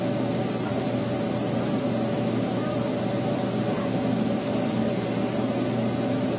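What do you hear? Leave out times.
Steady indoor background hum with an even hiss and a faint steady tone, unchanging throughout.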